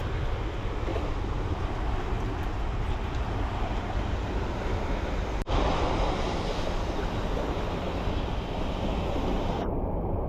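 Steady rush of the power plant's warm-water outflow current, with wind on the microphone and a low rumble underneath. The sound cuts out for an instant about five and a half seconds in and turns duller near the end.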